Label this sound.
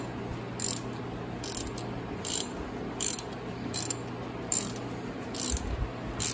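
ratchet wrench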